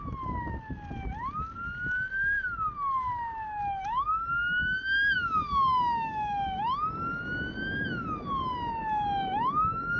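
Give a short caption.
Vehicle siren wailing in a repeating cycle.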